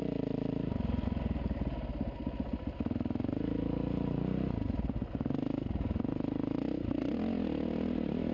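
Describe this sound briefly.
Dirt bike engine running under load on a rocky singletrack climb, its pitch rising and falling as the throttle is worked, heard from the rider's helmet camera. Rocks scrape and clatter under the tyres.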